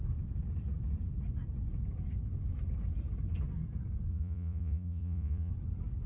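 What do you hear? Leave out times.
Airbus A330 cabin noise during the landing rollout: a steady low rumble from the engines and the wheels on the runway, easing off a little as the airliner slows.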